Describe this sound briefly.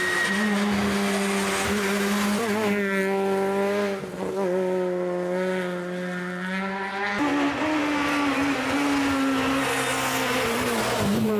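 Rally car engines at full stage pace, revving hard. The engine pitch climbs, drops sharply at each gear change and falls away as the cars brake and pass, several times over.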